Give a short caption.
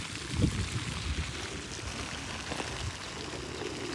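Steady splashing of a pond's spray fountain, a continuous hiss of falling water, with a few low rumbling thuds over it.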